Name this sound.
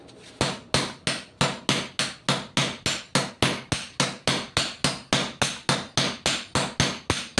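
hammer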